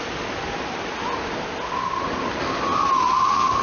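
A soft, steady soundtrack hiss with a thin, slightly wavering high tone that fades in about a second in and grows louder toward the end.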